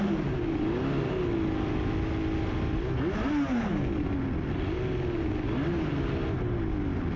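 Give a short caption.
Two-stroke motorcycle engine heard on board as the bike rides off.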